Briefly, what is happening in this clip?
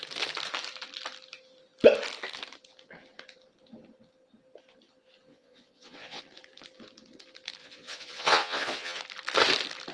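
Plastic packaging crinkling and being torn open by hand in irregular bursts.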